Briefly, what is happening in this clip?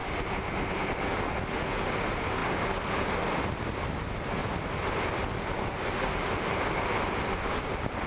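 Wind rushing over the onboard camera of a flying RC wing in gusty wind, with the wing's propeller motor humming steadily underneath.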